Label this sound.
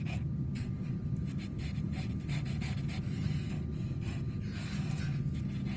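crayon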